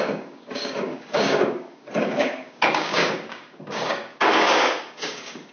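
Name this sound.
hand tool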